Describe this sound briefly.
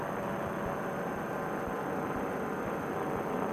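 Vittorazi Moster two-stroke paramotor engine and propeller droning steadily in flight.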